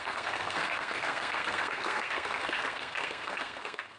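Audience applause, many people clapping together, dying away near the end.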